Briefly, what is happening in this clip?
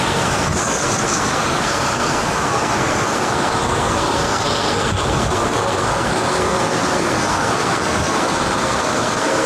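Outdoor ambience.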